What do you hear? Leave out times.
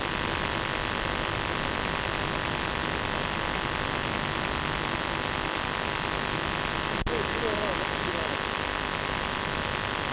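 Steady hiss with a buzzing hum from an old analogue camcorder recording, unchanging throughout.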